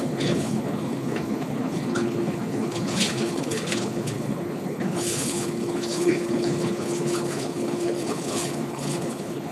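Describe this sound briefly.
Cabin noise of a JR 185-series electric train pulling slowly alongside a station platform as it comes in to stop.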